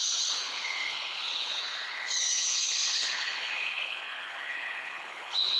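Birds singing in a chorus: steady high whistled notes go on throughout, with louder, rapid trilling calls at the start, for about a second from just over two seconds in, and again near the end.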